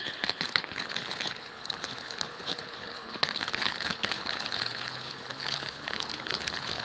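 Honeybees buzzing in an opened hive, with crinkling and crackling of the plastic sheet laid over the frames. A low hum joins about halfway through.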